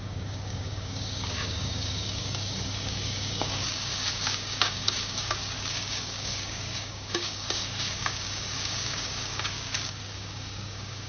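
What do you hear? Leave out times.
Sliced pork frying in a non-stick pan on an induction hob.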